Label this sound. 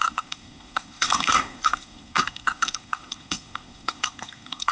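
plastic toy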